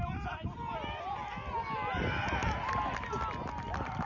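Several men's voices calling and shouting over one another during open play in a rugby league match, with one voice holding a long call near the end.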